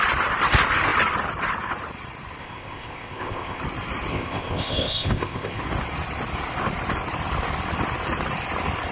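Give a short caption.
Wind buffeting the microphone of a motorbike in motion, with road and traffic noise beneath.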